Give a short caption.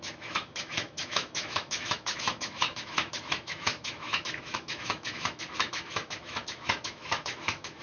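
A deck of tarot cards being shuffled by hand, a fast run of crisp card slaps and rustles.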